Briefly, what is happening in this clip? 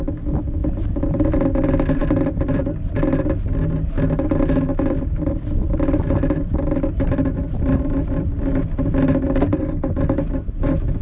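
Wooden-box cargo bike rolling over packed snow, heard from a camera mounted on the bike: a loud, steady rumble with frequent small rattles and knocks, and a steady hum underneath.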